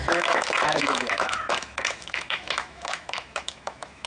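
Scattered hand clapping from a small group: uneven, sharp claps, several a second.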